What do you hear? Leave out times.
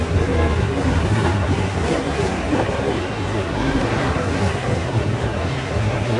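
Canadian Pacific double-stack intermodal freight train rolling past close by: a steady loud rumble of steel wheels on the rails.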